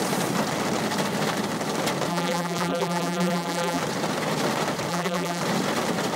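Steady hiss of rain, with faint scattered ticks of drops hitting glass.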